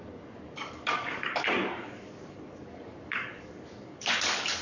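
Carom billiards shot: the cue strikes the cue ball about a second in, followed by sharp clicks of the balls hitting each other and the cushions, with another click a couple of seconds later. Near the end a quick run of claps begins, louder than the shot.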